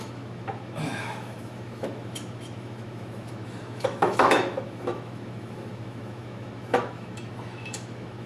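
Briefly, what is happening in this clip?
Bolts and metal engine-mount parts clinking and knocking as they are handled and fitted.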